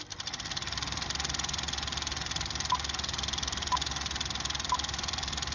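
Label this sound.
film projector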